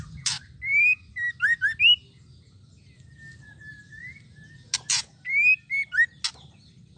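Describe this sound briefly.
White-rumped shama giving its rattling 'ketrek' calls.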